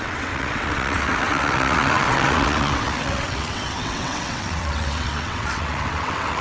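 Street traffic: a vehicle's tyre and engine noise swells and passes about one to three seconds in, over a steady low engine rumble.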